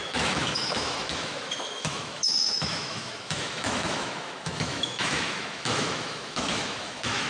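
Basketballs bouncing on a hardwood court, irregular thuds about two a second, each echoing in a large hall, with a few short sneaker squeaks.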